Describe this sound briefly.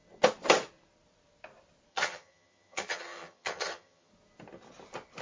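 Plastic Fisher-Price toy cash register being worked by hand: keys clicking as they are pressed and the cash drawer clacking open and being pushed, about a dozen sharp clicks and clacks in uneven groups.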